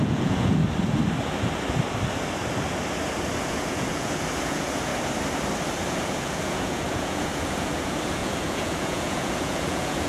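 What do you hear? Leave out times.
Steady rush of wind and sea wash alongside a ship under way, with gusts buffeting the microphone now and then.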